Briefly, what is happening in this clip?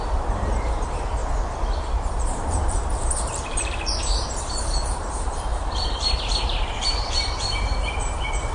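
Several wild birds chirping and calling on and off, short high notes scattered throughout, over a steady outdoor noise bed with a low rumble.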